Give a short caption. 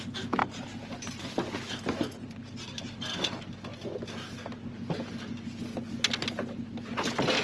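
Black plastic trash bags rustling and an aluminium hand truck being lifted and knocking against a wooden trailer bed, with many knocks and clicks.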